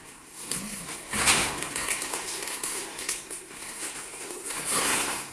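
Fabric tripod carry bag rustling as a tripod is drawn out of it by hand, in uneven bursts, loudest about one and a half seconds in and again near the end, with a few small clicks of handling.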